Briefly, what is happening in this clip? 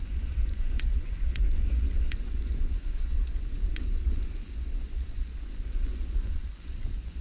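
Wind buffeting a GoPro microphone during a snowboard run: a heavy, steady low rumble with the hiss of the board sliding over snow, and scattered sharp ticks throughout.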